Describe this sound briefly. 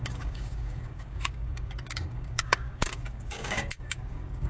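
A plastic wall switch and insulated wires being handled at a plastic utility box: scattered light clicks and rustles.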